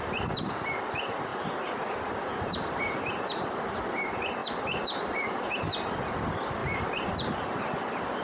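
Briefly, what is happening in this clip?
Birds chirping, many short quick notes repeated over and over, over a steady rushing background noise, with a few low bumps.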